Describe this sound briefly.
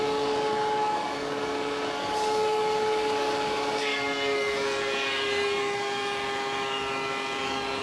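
DeWalt benchtop thickness planer running with a steady, loud whine as a hardwood board is fed through it, planing it down toward 40 mm thickness.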